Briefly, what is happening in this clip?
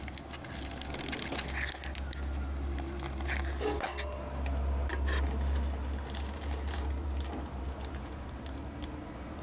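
Tissue crinkling and tearing as a hamster pulls at it.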